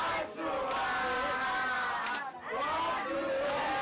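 A group of men chanting and shouting loudly together in long, drawn-out phrases with brief breaks, with hand claps among them.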